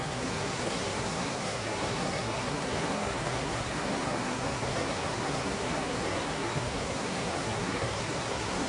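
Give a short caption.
Turbulent floodwater surging out below a river barrage, churning and foaming in a steady, even rush.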